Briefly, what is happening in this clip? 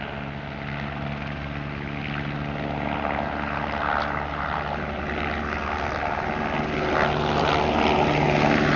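Airbus H125 helicopter's single turboshaft engine and main rotor running as it climbs out and flies past.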